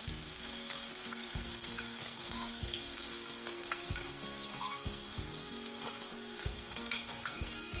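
Finely chopped red onion sizzling as it drops into hot oil in a frying pan, being fried until pink. Scattered light clicks of a fork scraping the onion off a plate run through the steady sizzle.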